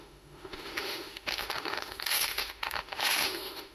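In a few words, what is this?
foil wrapper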